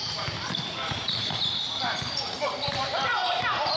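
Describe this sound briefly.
Indoor basketball game on a hardwood court: the ball bouncing on the floor, short high squeaks, and players' voices calling out, echoing in a large gym.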